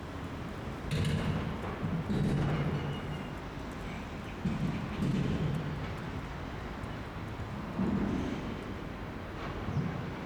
Luzhou Dist., New Taipei City, Taiwan - under the Viaduct
under the Viaduct
Rode NT4+Zoom H4n